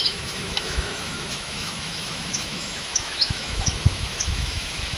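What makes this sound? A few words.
rooster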